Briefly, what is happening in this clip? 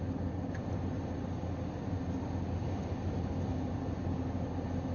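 Cab interior sound of a Scania R500's straight-six diesel engine pulling the truck at road speed over a steady road rumble.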